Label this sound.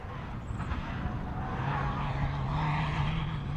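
buggy engine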